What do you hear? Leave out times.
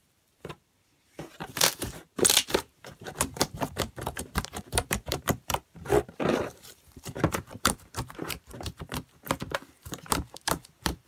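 Fingers poking glossy slime.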